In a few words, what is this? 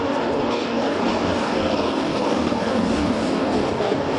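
aircraft engine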